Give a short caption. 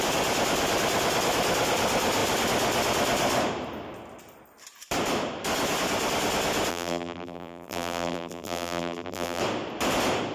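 AK-47 assault rifle (7.62×39 mm) fired on full automatic.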